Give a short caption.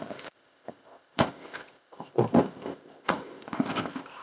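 Handling of a cardboard figure box: a series of separate sharp clicks and taps as the tape is slit with a plastic safety cutter and the box is opened.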